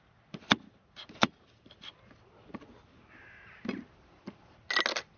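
Kitchen knife chopping cucumber on a wooden cutting board: a run of sharp knocks at uneven spacing, with a bird calling once about three seconds in.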